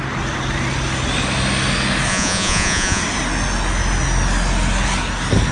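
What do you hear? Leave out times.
WLToys V977 micro RC helicopter's brushless motor and rotor whining, the pitch sweeping up and down as it lifts off and climbs.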